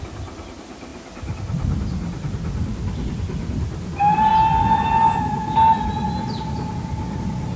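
Steam locomotive whistle sounding one long steady note about halfway through, over a low rumble, with a brief sharp knock during the whistle.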